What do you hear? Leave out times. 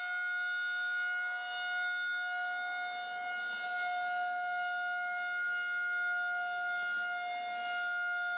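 Federal Signal 2001-130 rotating electromechanical siren running at full speed during a test. It holds one steady pitch, and the loudness swells and dips slightly as the horn turns.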